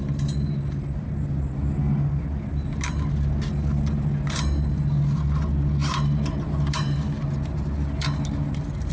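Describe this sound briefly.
Light metallic clicks and clinks at irregular intervals as the wire fan guard, a wire and cable ties are handled, over a steady low hum.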